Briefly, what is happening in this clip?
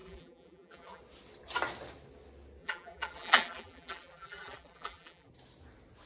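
Handling noise of old papers being shifted about in a wooden cabinet: scattered rustles and light clicks and taps.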